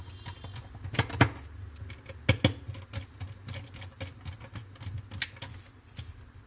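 Irregular small clicks and taps of a screwdriver and screws against the metal underside of a Dell Precision M6500 laptop as the hard-drive bay is fastened. A few louder clicks come about one and two seconds in.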